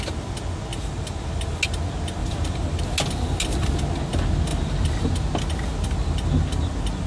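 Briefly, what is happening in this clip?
Inside a car moving slowly in traffic: a steady low rumble of engine and road, with scattered light clicks and rattles from the cabin.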